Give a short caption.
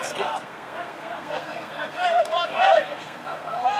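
Shouts and calls from players out on a football field.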